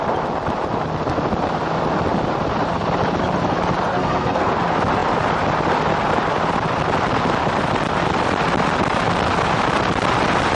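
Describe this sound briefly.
Heavy wind rush on the onboard microphone of an open-wheel single-seater racing car at speed, with its engine running underneath.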